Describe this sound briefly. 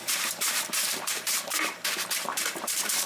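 Wet coarse salt being scooped, pressed and spread by hand over aluminium foil: a run of quick, gritty scrapes and crunches.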